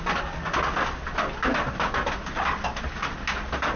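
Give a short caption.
A comb and a hair sponge working through short hair, making soft, irregular scratching and rustling over a faint low hum.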